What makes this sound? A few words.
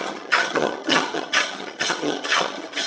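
hand plane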